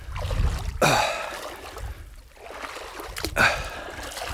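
Footsteps wading and splashing through shallow trail water and mud: a few separate splashes a second or two apart.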